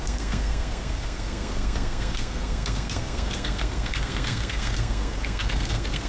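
Computer keyboard typing: irregular runs of quick keystroke clicks over a low steady hum.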